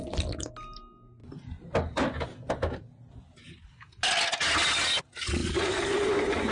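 Ice cubes clinking against glass, several separate clinks, then two cans of Sprite poured at once into a glass pitcher: a loud, rushing, fizzing pour that breaks off briefly and resumes, its pitch rising slowly as the pitcher fills.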